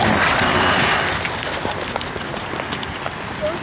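Horse's hooves striking the sand of an arena at a trot, soft scattered hoofbeats that grow fainter as the horse moves away.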